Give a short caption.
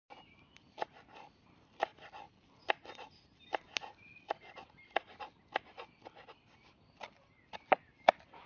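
Knife chopping fresh greens on a wooden cutting board.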